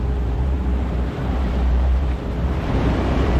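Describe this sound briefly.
Wind buffeting the microphone over water rushing and splashing past the hull of a moving tour boat.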